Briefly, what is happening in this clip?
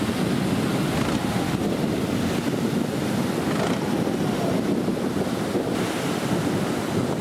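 Wind buffeting the microphone over breaking surf, with the dive boat's twin Yamaha 70 outboard motors running underneath.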